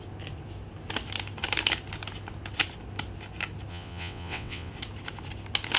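Clear plastic zip bag crinkling and crackling as it is handled, in scattered sharp crackles that come thicker near the end.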